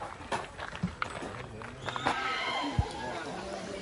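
Indistinct voices of people talking and laughing as they walk, with scattered footsteps on a sandy path.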